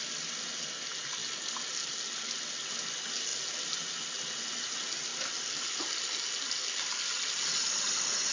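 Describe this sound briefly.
Water tap running steadily into a sink basin, filling it with water.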